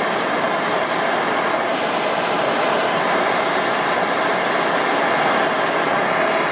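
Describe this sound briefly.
Propane torch flame hissing steadily, with its level dipping briefly a few times.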